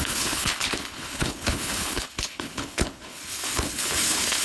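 A ground firework fountain going off: about a dozen sharp crackling pops at uneven intervals, giving way to a steady hiss of spraying sparks near the end.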